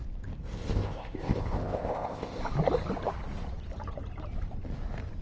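Kayak paddle strokes: irregular splashes and knocks of the paddle in the water, over a low rumble of wind on the microphone.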